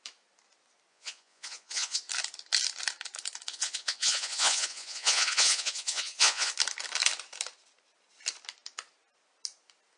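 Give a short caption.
Foil trading-card pack wrapper being torn open and crinkled.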